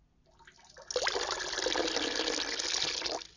Dropping Water v2
Just someone dropping water into water
Drop, Drops, water, Splash